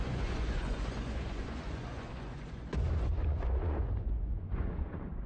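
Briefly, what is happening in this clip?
A loud rumbling, boom-like noise that swells up.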